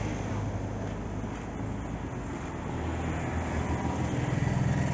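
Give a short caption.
Road traffic.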